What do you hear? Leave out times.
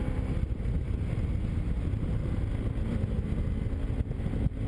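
Motorcycle engine running under way over heavy wind and road rumble on the bike-mounted microphone.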